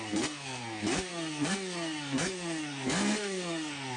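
Motorcycle engine revved again and again in sharp throttle blips, about six in a row, each jumping up in pitch with a burst of exhaust noise and then falling slowly back.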